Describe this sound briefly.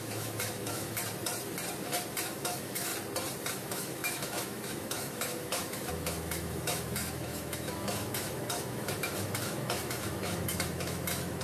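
Metal ladle scraping and clinking against a metal wok in quick, repeated strokes, stirring minced garlic that sizzles in hot oil as it is sautéed until fragrant.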